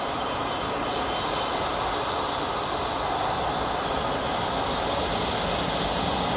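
A deep, steady rumble that slowly grows louder, with a few faint, brief high chirps over it.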